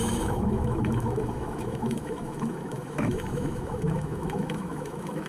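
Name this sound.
scuba bubbles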